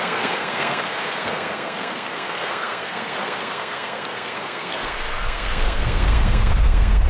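Surf washing over rocks, a steady hiss of foam and water. About two-thirds of the way through, a deep low rumble rises underneath it and keeps growing louder.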